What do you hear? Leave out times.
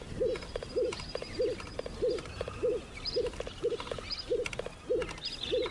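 Crested pigeons calling.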